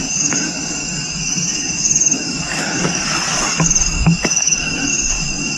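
Crickets and other insects chirping in a steady chorus, with short pulsed trills repeating about once a second. A few faint clicks come near the middle.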